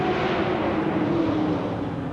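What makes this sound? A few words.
race cars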